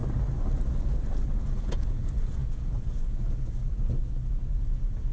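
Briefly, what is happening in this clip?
Cabin noise of a 2018 Jeep Compass Trailhawk turbo diesel driving on a rough dirt track: a steady low rumble of engine and tyres, with occasional sharp knocks.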